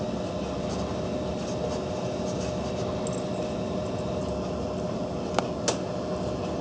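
Small metal parts of a Ruger 10/22 bolt clicking as a new extractor is worked into place against its spring-loaded plunger: faint ticks of handling, then two sharp clicks about a third of a second apart near the end, over a steady background hum.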